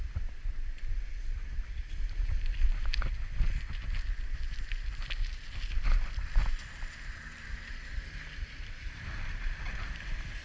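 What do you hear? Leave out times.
Wind buffeting the microphone during a bicycle ride, with a low rumble and many small clicks and rattles from the bike over a rough surface.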